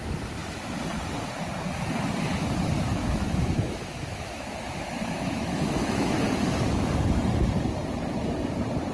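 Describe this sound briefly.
Ocean surf breaking and washing up a sandy beach: a continuous deep rush that swells and eases as each wave comes in.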